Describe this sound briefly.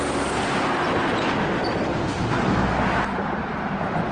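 Highway traffic passing over a steel bridge.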